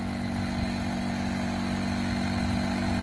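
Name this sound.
engine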